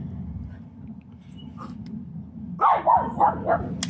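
A dog barking, four short barks in quick succession about three seconds in.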